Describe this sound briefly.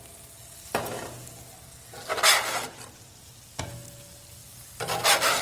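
Brisket burger patties sizzling on a hot cast iron griddle as they are flipped one by one with a metal spatula. Each turn brings a short, loud burst of sizzle and spatula scrape, several times over, above a steady sizzle.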